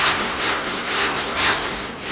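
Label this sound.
rug scrubbing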